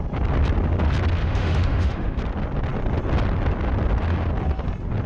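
Wind buffeting the microphone: a loud, steady low rumble, with a run of crackles in the middle.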